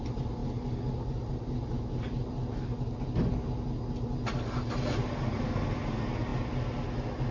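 Steady low machine hum, with a few faint clicks about three and a half and five seconds in.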